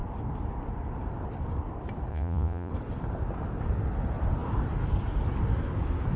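Wind rushing over an action camera's microphone while riding a fixed-gear bicycle in city traffic, with the steady noise of road traffic underneath. A few light clicks come about two to two and a half seconds in.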